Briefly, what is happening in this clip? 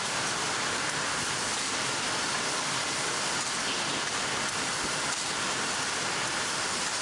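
Loud, steady machinery din of a ceramic tile roller-conveyor production line: a dense even hiss with no clear rhythm.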